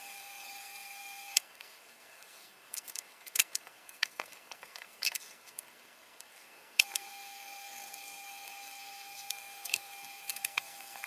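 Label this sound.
lathe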